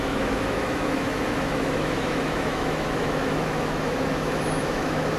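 Steady mechanical hum of a Miyano BND-34S CNC turning center running, with a few steady tones that change partway through.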